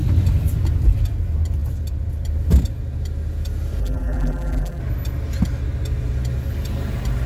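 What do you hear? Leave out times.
Inside a moving car at low speed: steady low engine and road rumble.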